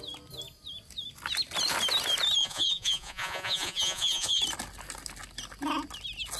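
Ducklings peeping in a rapid string of short, high chirps. A plastic tarp crinkles loudly as a small monkey crawls over it, about one and a half seconds in and again near the end.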